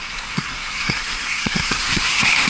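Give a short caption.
Bicycle riding over a bumpy dirt and gravel track: tyres crunching and the bike rattling and knocking with every bump, over a steady rush of wind noise.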